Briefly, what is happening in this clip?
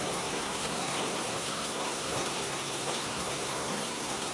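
Steady rain falling, an even hiss of many drops at a constant level, with no breaks or single loud events.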